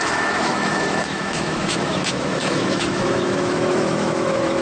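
A motor vehicle's engine, growing louder over the first half and then running steadily, with a few sharp clicks in the first half.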